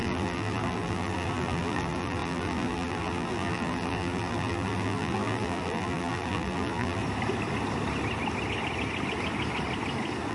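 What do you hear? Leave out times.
Shallow stream running over stones, a steady rushing of water.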